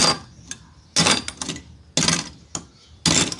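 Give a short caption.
A heap of steel concealed cup hinges for wardrobe doors being stirred and handled.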